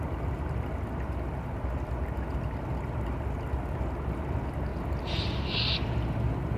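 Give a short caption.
Shallow river running over rocks, a steady wash with a low rumble underneath.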